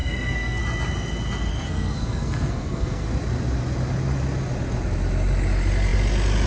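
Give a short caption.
Street traffic rumbling.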